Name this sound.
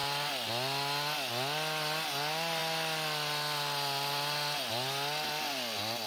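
chainsaw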